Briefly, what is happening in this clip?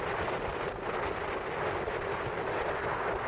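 Steady rush of wind and sea on the open deck of a moving ferry.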